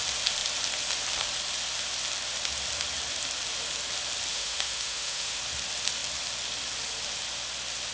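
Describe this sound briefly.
Shredded bellflower roots sizzling as they stir-fry in a frying pan, with scattered light clicks of a utensil stirring against the pan.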